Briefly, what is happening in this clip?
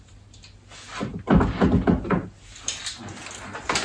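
Hand work at a bolt held in a plastic nut on a car's plastic bumper trim.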